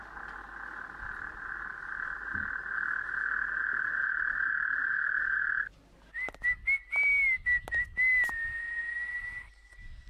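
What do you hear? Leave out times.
A whistled tune in four short phrases, each a quick rise and fall that settles on a held note.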